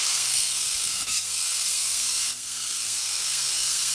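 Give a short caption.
Plasma cutter gouging out a weld on a steel floor jack: a loud, steady hiss of the cutting arc and air jet.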